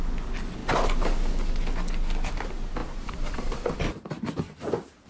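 Unboxing sounds: a small plastic parts bag crinkling and the cardboard box and its moulded insert being handled, with scattered light clicks. It drops to near silence about two-thirds of the way through.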